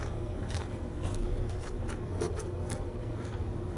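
Close-up mouth sounds of biting into and chewing a lettuce-wrapped bite of steamed squid: irregular crisp crunches and wet clicks, loudest about one and a half seconds in, over a steady low hum.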